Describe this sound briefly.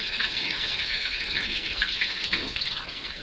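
Commercial gas wok burner turned up to full flame.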